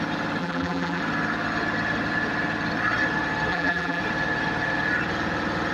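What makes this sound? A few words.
tractor engine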